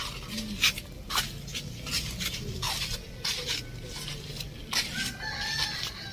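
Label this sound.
rooster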